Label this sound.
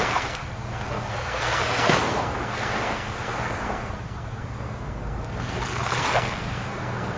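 ocean waves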